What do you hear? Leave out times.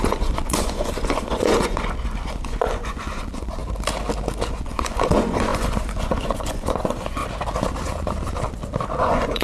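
Hands opening and handling a small cardboard box that holds a broken hourglass: scattered knocks, clicks and scraping.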